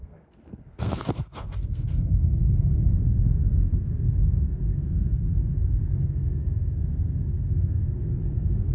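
Car driving at road speed, heard from inside the cabin: a steady, loud, low rumble of tyre, road and engine noise. A brief loud burst of noise comes about a second in, before the rumble settles in.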